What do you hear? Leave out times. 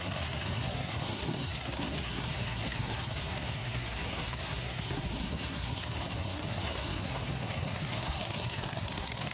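Several motorcycle engines, many of them Harley-Davidson V-twins, running at low revs as the cruiser bikes ride slowly past one after another: a steady, uneven, loud low pulsing.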